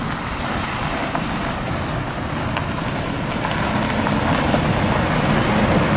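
A pickup truck and SUVs driving slowly over a dirt track toward the listener, their engine hum and tyre noise growing gradually louder, with wind rushing over the microphone and a few faint gravel clicks.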